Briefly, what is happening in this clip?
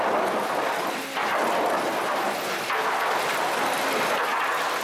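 Sawmill board-stacking machine running: chain conveyors carrying sawn boards give a steady loud mechanical clatter, with a few sharper knocks as boards shift.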